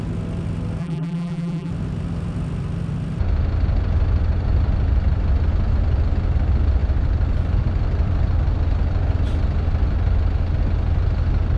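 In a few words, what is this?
vehicle engine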